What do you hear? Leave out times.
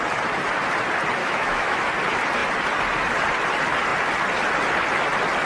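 Concert audience applauding steadily and densely.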